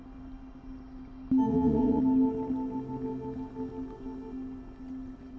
cologne, rheinseilbahn, klanginstallation 3klangreise
temporäre klanginstallation dreiklangreise
ort: koeln, rheinseilbahn
anlass: 50jähriges jubiläum der seilbahn
projekt im rahmen und auftrag der musiktriennale - koeln - fs - sound in public spaces
frühjahr 2007